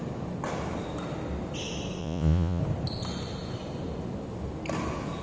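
Badminton doubles rally on a wooden court: racket strings hitting the shuttlecock roughly once a second, with short squeaks of shoes on the floor. A heavy thud about two and a half seconds in is the loudest sound.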